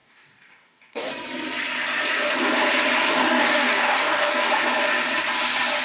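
Toilet flushing: a sudden loud rush of water starts about a second in and holds steady, easing off near the end.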